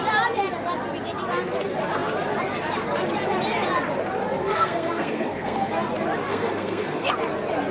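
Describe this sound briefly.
Many people talking at once: a steady babble of overlapping voices with no single speaker standing out.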